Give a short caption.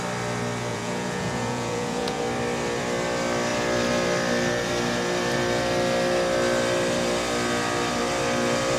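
Carrier WeatherMaker 50TCQD 12.5-ton rooftop heat pump running in its defrost cycle.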